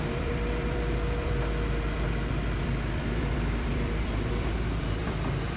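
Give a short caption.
Tracked hydraulic excavator (Kobelco SK series) running steadily: a diesel rumble with a whining tone that comes and goes as the boom and bucket are worked digging in wet mud.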